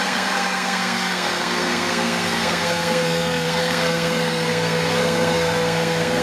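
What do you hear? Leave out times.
Countertop blender motor running steadily, grinding groundnuts (peanuts) with a little water into a slightly grainy paste.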